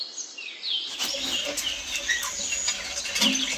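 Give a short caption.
Three light clicks.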